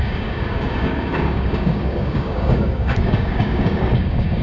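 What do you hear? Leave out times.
Passenger train running at speed, heard from an open coach doorway: a steady rumble of wheels on rail with a few faint clicks.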